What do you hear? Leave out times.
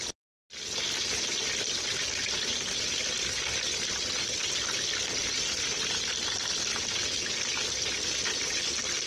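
Whole fish deep-frying in hot oil in a metal wok: a steady sizzle and crackle of bubbling oil.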